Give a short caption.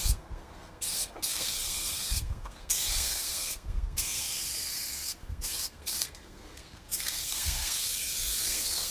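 Aerosol spray paint can spraying in long hisses, broken by many brief pauses between strokes. Occasional low thumps come between them.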